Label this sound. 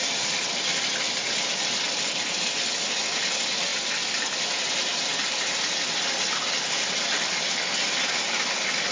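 bathtub filling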